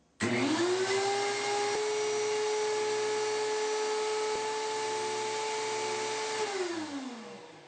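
DeWalt 735 thickness planer switched on with no wood in it: the motor and cutterhead spin up quickly and run at speed with a steady whine and rush of air. Two faint clicks come mid-run as the feed-speed shifter is moved. The planer is then switched off and runs down, its whine falling in pitch and fading away.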